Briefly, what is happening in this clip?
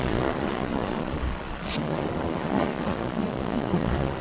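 Sea waves surging and splashing among concrete tetrapod breakwater blocks, a continuous noisy wash that swells and ebbs, with gusty wind buffeting the microphone.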